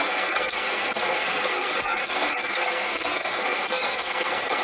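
Knife cutting a raw green plantain held in the hand into strips: faint, irregular small clicks and taps as the blade goes through the firm flesh.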